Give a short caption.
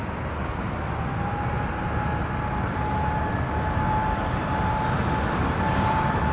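Jet airliner engines with a steady rushing noise that slowly grows louder.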